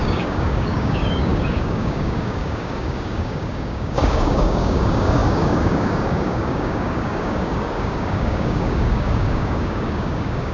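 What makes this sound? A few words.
waves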